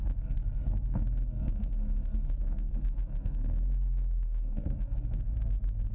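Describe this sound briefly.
ATV engine running steadily while riding over a rough muddy dirt trail, with a constant low rumble and scattered knocks from the bumps, picked up close by a camera mounted on the quad's front.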